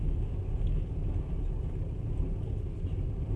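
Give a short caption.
Steady low rumble of a moving passenger train, heard from inside the carriage.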